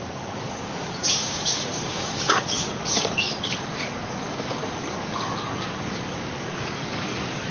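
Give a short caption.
Steady high-pitched insect drone of crickets or cicadas in the trees.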